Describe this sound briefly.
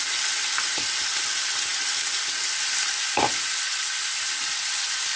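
Carrot and vegetables frying in a pan, a steady sizzle throughout.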